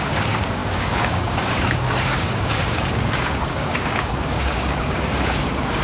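Steady rushing noise of wind buffeting the phone's microphone, with a low rumble, over the wash of water in a concrete stream channel.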